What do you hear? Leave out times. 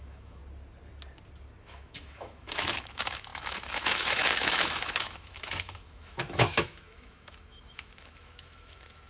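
Water in a bowl splashing and sloshing as hands push bundles of dry sotanghon noodles under to soak, broken by a few sharp knocks.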